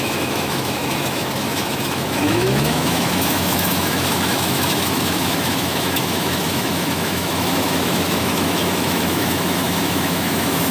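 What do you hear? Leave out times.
Yanmar 850 rice combine harvester's diesel engine and threshing machinery running steadily, close up from the driver's seat.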